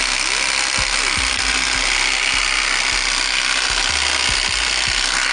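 Electric fillet knife running steadily as its serrated blades saw through a fish fillet, with one sharp click about one and a half seconds in.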